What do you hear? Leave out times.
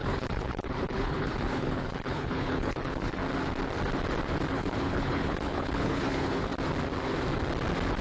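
The 865 cc parallel-twin engine of a 2010 Triumph Bonneville T100 runs steadily at road speed under a constant rush of wind on the bike-mounted microphone.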